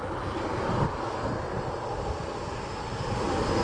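Aircraft turbine engine running, a steady rush with a faint high whine that slowly drops in pitch. It gets a little louder about three seconds in.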